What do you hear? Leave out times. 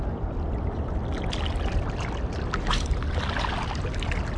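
Small waves lapping and trickling among shoreline rocks, over a low steady rumble of wind on the microphone, with scattered small clicks.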